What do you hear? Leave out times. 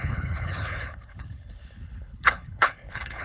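A small off-road vehicle's engine running steadily while towing a gear sled across lake ice.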